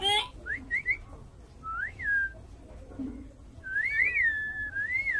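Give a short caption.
Clear whistling: short rising whistled notes, mostly in quick pairs.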